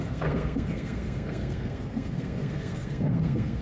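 Dry-erase marker writing on a whiteboard: short, faint scratching strokes as letters are drawn, with a brief low hum about three seconds in.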